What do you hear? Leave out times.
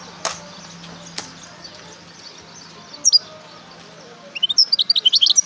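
European goldfinch calling.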